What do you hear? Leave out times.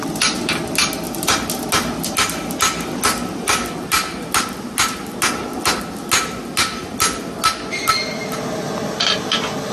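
Hand hammer striking a red-hot hand-forged toe extension horseshoe on a steel anvil.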